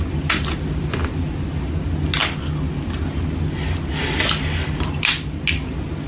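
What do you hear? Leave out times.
Cooked snow crab leg shells being cracked and snapped apart by hand: scattered sharp cracks.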